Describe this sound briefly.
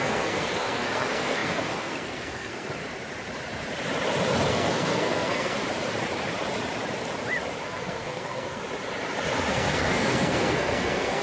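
Sea surf washing onto a beach.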